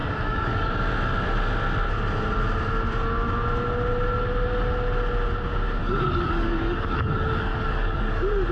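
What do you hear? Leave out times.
Suzuki SV650 V-twin motorcycle engine under way at highway speed.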